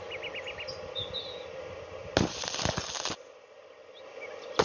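Stick-welding arc being struck on thin steel tube: two short bursts of crackling, about two and a half seconds in and again near the end, as the electrode catches. Birds chirp faintly in the background.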